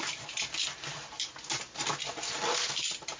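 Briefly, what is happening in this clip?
A box cutter slitting the packing tape across the top of a cardboard box, in a run of short, irregular scrapes and clicks.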